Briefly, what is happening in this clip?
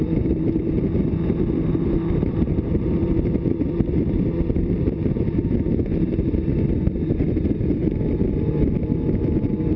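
BMW 2002's four-cylinder race engine, heard from inside the cabin, running hard at steady high revs under way.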